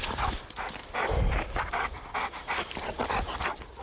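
Large dog (Dogue de Bordeaux) panting in short, quick breaths, tired from rough play, with a low thump about one and a half seconds in.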